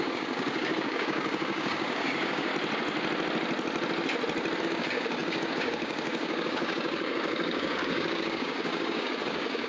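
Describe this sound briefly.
Riding lawn mower engine running steadily.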